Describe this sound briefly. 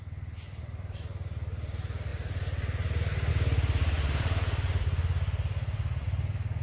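A motor vehicle passing.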